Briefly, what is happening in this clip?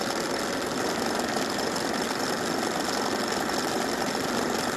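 Domestic sewing machine running steadily at speed, stitching free-motion stipple quilting through fabric and batting.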